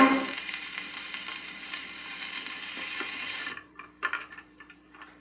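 The closing chord of a 78 rpm record on a 1961 Arvin portable record player dies away, leaving surface hiss and a low steady hum. A little before the middle the hiss stops and the player's mechanism clicks and ticks several times as the tonearm comes off the record.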